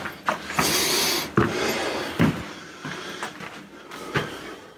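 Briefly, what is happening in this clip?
Scattered scuffs, knocks and rustling of someone moving through a narrow rock-cut cave passage, with a few louder scraping bursts.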